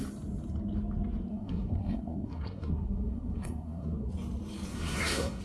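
Watermelon being chewed and bitten, with a run of small wet crunches from the juicy flesh and a longer, louder bite about five seconds in. A sharp knock comes right at the start.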